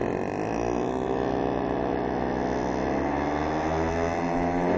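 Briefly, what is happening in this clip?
Small 50cc two-stroke moped engine pulling uphill under load. Its note climbs slowly and steadily in pitch as it gains speed.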